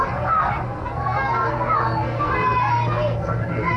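Several children's voices calling and chattering at once across a youth baseball field, none of it clear speech, over a faint steady low hum.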